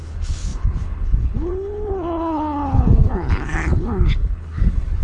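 A white stray cat gives one long, drawn-out yowl about one and a half seconds in, rising then falling in pitch, followed by a short breathy hiss: the cries of an irritated cat.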